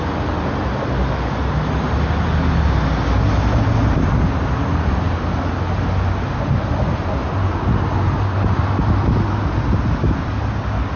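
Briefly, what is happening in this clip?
City street traffic: cars driving past on a multi-lane road.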